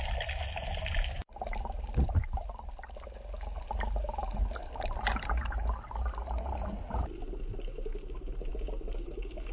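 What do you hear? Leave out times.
Underwater noise of water moving and gurgling around a camera held by a snorkeler: a deep rumble with splashy, bubbling sounds.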